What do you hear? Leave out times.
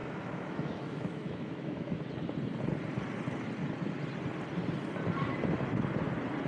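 Steady riding noise from a motorbike moving through town traffic: its engine running with the rush of moving air.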